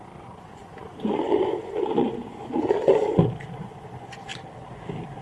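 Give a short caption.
Electric pressure washer running with a Hyper Tough 11-inch surface cleaner spraying a wet wooden board: a steady motor-and-pump hum over the hiss of the spinning twin spray nozzles.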